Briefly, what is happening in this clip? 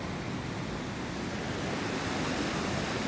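Small waterfall of rainwater gushing over a pond outlet, swollen after a heavy downpour.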